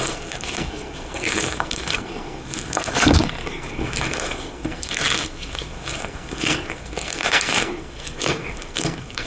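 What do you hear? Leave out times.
Hands kneading, squeezing and pulling apart a big mass of mixed slime with foam beads in it, giving faint, irregular sticky pops, crackles and tearing sounds.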